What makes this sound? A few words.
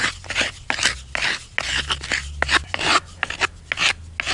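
wood scraping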